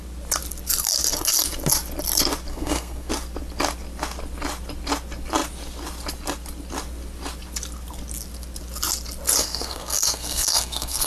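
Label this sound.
chewing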